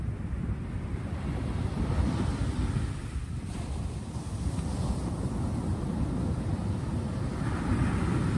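Small sea waves breaking and washing up a shingle beach. The surf swells twice, about two seconds in and again near eight seconds, over a steady low rumble of wind on the microphone.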